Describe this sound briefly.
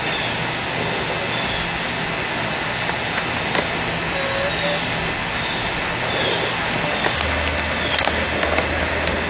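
Outdoor ambience of insects chirping steadily.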